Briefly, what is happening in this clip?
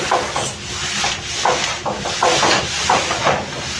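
Gloved hands rubbing, pressing and pulling apart a mass of patisa (soan papdi) dough on a greased slab, making irregular rasping and rubbing strokes. This is the stretching stage, where the cooked sugar mass is worked with flour until it separates into fine strands.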